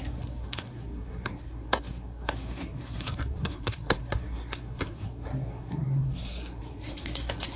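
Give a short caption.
Light clicks and ticks of trading cards and a rigid plastic top loader being handled, as a card is slid into the holder and the cards are set down on a table.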